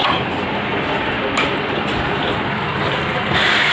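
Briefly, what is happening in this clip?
Handling noise over a steady hiss: a couple of light clicks.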